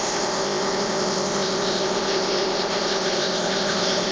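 A pressure washer running steadily, driving soapy water through a foam cannon that is still spraying foam from its leftover solution. A steady hum sits under a high hiss of spray.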